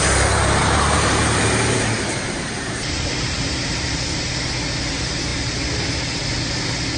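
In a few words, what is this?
car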